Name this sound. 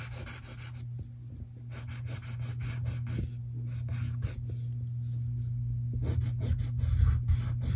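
pencil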